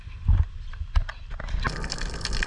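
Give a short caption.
Seawater heard around a camera at sea: a steady wash with scattered small clicks and knocks.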